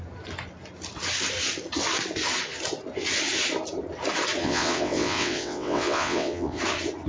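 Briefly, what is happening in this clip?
Washed, drained rice being tipped into a pot of boiling biryani water in a series of wet, splashing pours.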